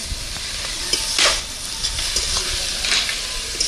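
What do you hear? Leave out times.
Spatula scraping and knocking against an aluminium kadai as saanche shak greens are stirred and fried in mustard oil, over a steady sizzle.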